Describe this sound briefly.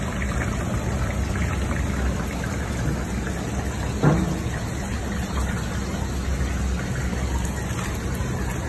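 Water running steadily as a pump fills a plastic drum.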